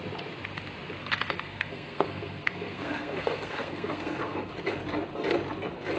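A metal spoon stirring thick curry gravy in a frying pan, scraping against the pan in repeated strokes from about two and a half seconds in. Before that come a few sharp clicks as spice is shaken in from a packet.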